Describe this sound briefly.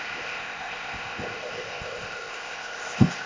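Model railway train running over the layout's track, with a few sharp clicks along the way.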